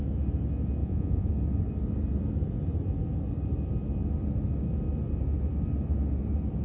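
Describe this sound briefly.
Steady low drone of a jet airliner's underwing turbofan engines and airflow, heard inside the passenger cabin during the climb after takeoff, with faint steady whining tones above the drone.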